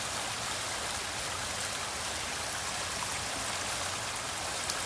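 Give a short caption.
Rain-swollen river in flood, its muddy water flowing fast and churning over submerged obstacles in a steady rushing sound.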